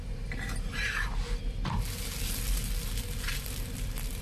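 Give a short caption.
Keema (minced meat) sizzling in a hot pan on the stove.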